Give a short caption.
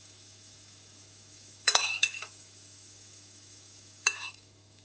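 Metal spoon clinking on a stainless frying pan and a plate as roasted cauliflower pieces are scooped out and set down.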